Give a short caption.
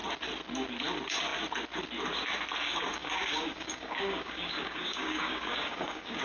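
Miniature Pinscher puppy eating dry kibble off a tile floor: faint, irregular crunches and small clicks as it snaps up and chews piece after piece.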